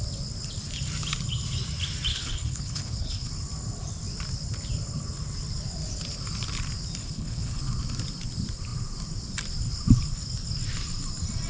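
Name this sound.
animal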